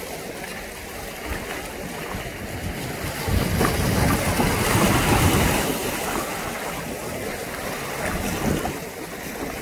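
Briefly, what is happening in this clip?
Choppy sea water washing and lapping, with wind blowing on the microphone.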